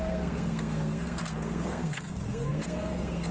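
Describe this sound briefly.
Motor engines revving up and down, their pitch rising and falling, heard from inside a car.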